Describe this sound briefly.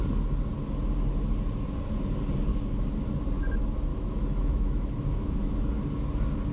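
Cruise boat's engines running steadily under way: a constant low rumble with a faint steady hum above it.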